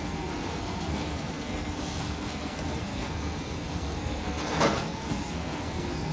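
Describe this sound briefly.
Steady low mechanical rumble and hum of bakery machinery, with a few sharp knocks from hands working dough on a metal baking tray.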